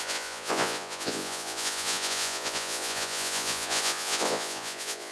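Toy fireworks shooting spark trails, crackling with dense rapid pops. Two louder bangs stand out, one just under a second in and another about four and a half seconds in.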